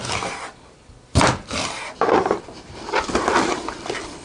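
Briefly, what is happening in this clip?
Cleaver chopping a whole zander into steaks on a wooden cutting board.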